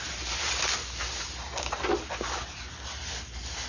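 A rolled diamond-painting canvas with a plastic film cover being unrolled by hand: the plastic and canvas rustle in a few short bursts over a low steady hum.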